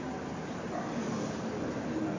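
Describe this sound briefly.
A man's voice chanting verse in long, slowly wavering held notes into a microphone, over a steady background hiss.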